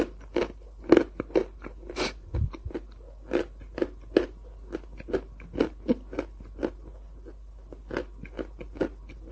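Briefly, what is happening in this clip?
Close-miked ASMR eating sounds.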